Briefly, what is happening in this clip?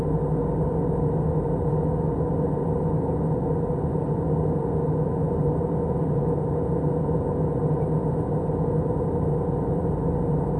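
Steady cabin noise inside an Airbus A320 airliner in flight on descent.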